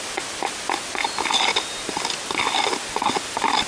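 Small metal spoon stirring damp seed inoculant in a clear plastic container: irregular small clicks and crunchy scrapes of the spoon against the plastic.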